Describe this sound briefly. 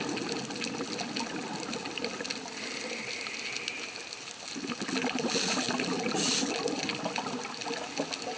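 Underwater scuba breathing.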